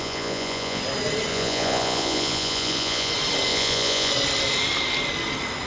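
LEGO train's small electric motor whirring steadily with a high whine as it runs along plastic track, louder around the middle.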